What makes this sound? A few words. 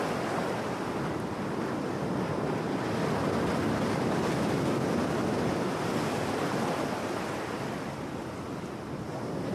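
ocean waves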